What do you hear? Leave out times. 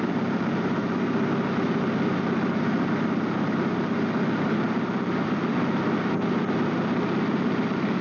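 Small plane's engine running steadily, heard from inside the cabin.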